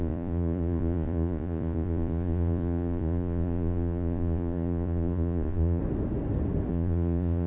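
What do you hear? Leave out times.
Steady low road rumble of a car being driven, heard from inside the cabin: tyre and engine noise at cruising speed.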